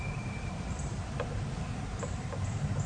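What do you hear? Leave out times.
Woodland ambience with small birds calling.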